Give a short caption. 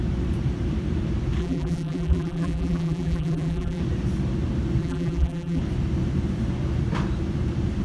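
Steady low rumble inside a GO Transit commuter train coach.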